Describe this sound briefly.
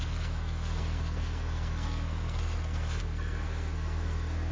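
Narrowboat's diesel engine running steadily under way, a low even drone.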